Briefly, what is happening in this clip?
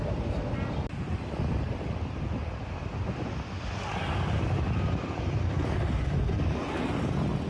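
Street traffic: cars and motorbikes driving past on an urban road.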